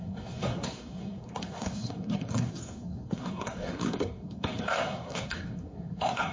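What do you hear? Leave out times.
Metal spoon scraping thick condensed cream of mushroom soup out of a tin can and clinking against a ceramic bowl: irregular scrapes and knocks.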